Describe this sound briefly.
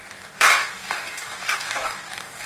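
Plastic bubble wrap crinkling as it is torn open at the mouth.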